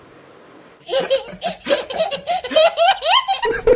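After a quiet second, loud high-pitched laughter breaks out, rising and falling in pitch. Near the end it gives way to a man's hearty laugh in short, even bursts, about four a second.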